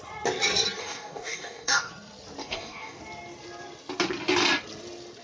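A metal spoon clinking and scraping against a metal cooking pot while stirring thick, roasted curry masala: a few sharp clinks in the first two seconds, then a louder scraping clatter a little after four seconds.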